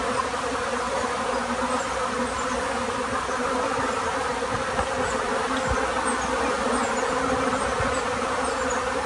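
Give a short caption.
Honeybees of a newly arrived swarm buzzing around their wine-barrel hive: a faint, steady hum.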